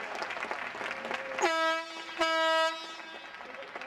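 Crowd applause in an arena, cut through about halfway by two loud blasts of a horn on one steady note, the second blast longer than the first.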